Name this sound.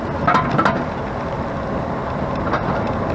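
traffic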